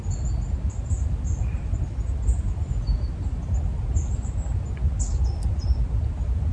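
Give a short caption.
Small birds calling in woodland.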